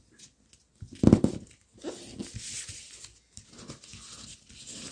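Foil-backed paper crinkling and rustling as its edges are folded back and creased flat by hand. There is a brief, loud low sound about a second in.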